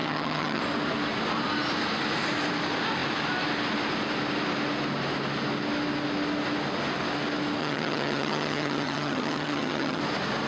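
An MBTA Green Line light-rail car standing at a subway platform, its onboard equipment giving a steady hum that drops out briefly now and then, over a loud, even din of the underground station.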